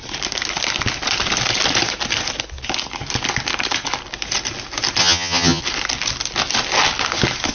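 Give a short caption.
Brown kraft-paper parcel wrapping being torn and crumpled by hand, in irregular bursts of rustling and ripping.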